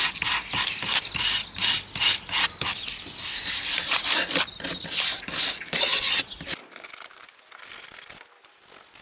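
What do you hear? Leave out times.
Wire brush scrubbing a steel chair hinge, working off paint that has been softened with stripper.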